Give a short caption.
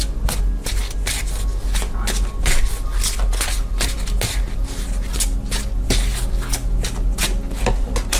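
A deck of tarot cards being shuffled by hand between draws: a continuous run of quick, irregular papery card clicks, with a few sharper snaps among them.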